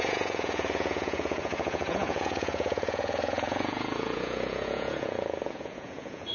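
Single-cylinder motorcycle engine running with a rapid, even exhaust beat as the bike pulls away, its pitch rising and then easing. It cuts off suddenly near the end.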